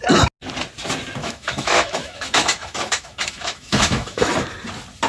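Scattered knocks, clicks and rustling as a woven bamboo door is handled, with a sharp knock just after the start.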